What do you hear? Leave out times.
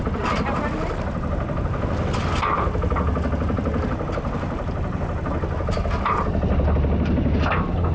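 Sounds aboard a sailboat under way in light wind: a steady low rumble.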